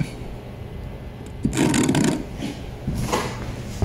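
Felt-tip marker drawing scribe marks on a plastic storage-box cover: two faint short scratchy strokes, the first a little under two seconds in and the second a little over three seconds in.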